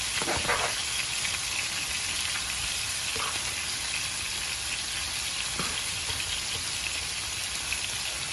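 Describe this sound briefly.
Steaks and diced onions sizzling steadily in a hot frying pan, with a fork and spoon scraping and clicking against the pan as the onions are stirred around the meat.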